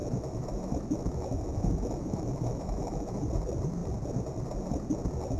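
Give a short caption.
A steady, low rumbling noise from the Amiga demo's soundtrack, starting suddenly out of silence. It is an ambient, noise-like effect with no clear tune or beat.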